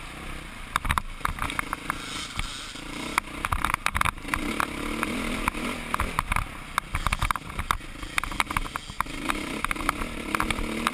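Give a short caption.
Dirt bike engine running under way.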